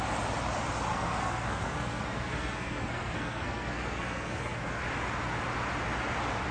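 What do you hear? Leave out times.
Steady engine and traffic rumble with a low constant hum underneath, swelling gently now and then, with no sudden sounds.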